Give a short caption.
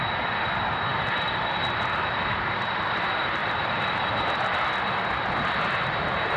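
Boeing 747-400 jet engines, General Electric CF6-80C2 turbofans, running at taxi power as the airliner rolls slowly: a steady loud rush with a thin high whine.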